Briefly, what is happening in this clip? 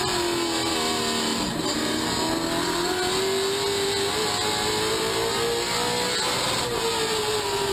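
Race car engine heard from inside the cockpit at racing speed on an oval.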